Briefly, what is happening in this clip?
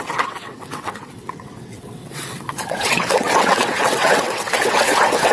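A hand swishing and scrubbing through a plastic basin of muddy water.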